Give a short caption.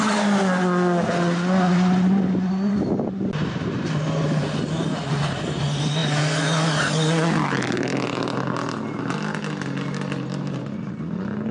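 Rally cars at racing speed on a stage, engines revving hard, the pitch climbing and dropping again and again with gear changes and braking as the cars pass.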